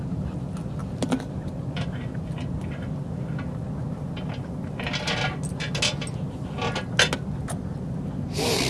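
Scattered light clicks and clinks from a leashed Siberian husky moving about on a wooden deck, over a steady low background rumble, with one short hiss about eight and a half seconds in.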